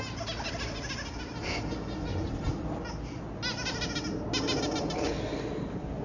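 A dog whining in several short, high-pitched bursts, the clearest a little after three seconds in and again after five.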